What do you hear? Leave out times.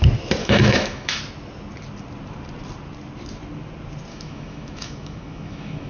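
Knife and garlic clove handled on a plastic cutting board.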